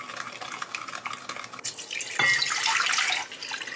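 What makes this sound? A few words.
pouring water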